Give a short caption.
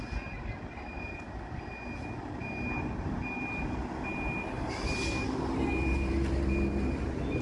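Semi-trailer truck reversing: its back-up alarm beeps at one high pitch, repeating evenly, over the low running of the diesel engine.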